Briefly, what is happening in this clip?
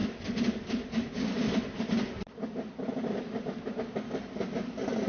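Carnival drum band (semonce) drumming a fast, steady rhythmic beat.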